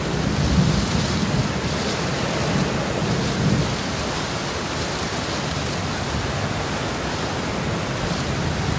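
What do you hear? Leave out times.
Floodwater rushing steadily across a paved road, with low rumbles coming and going.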